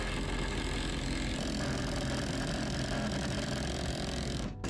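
Ryobi cordless impact driver hammering long concrete screws through a wooden 2x4 brace, running for about four and a half seconds, stopping briefly, then starting again just before the end.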